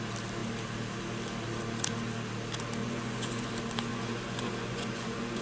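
Small detail scissors snipping through black felt: a few faint, sharp clicks of the blades, clearest about one and a half and three and a half seconds in, over a steady low hum.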